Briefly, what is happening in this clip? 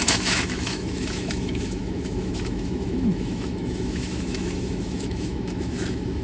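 Steady low rumble and hum of a car idling, heard from inside its cabin.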